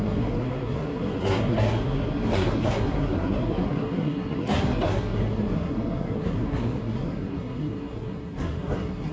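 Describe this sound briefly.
An EF81 electric locomotive passes at speed, hauling a towed 651 series express train. There is a steady rumble, and the wheels clack over the rail joints again and again as the cars go by.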